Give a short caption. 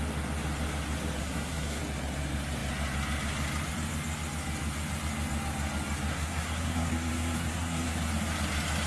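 Kubota SR40 mini combine harvester's diesel engine and machinery running steadily while it harvests rice, growing gradually fainter as the machine moves away.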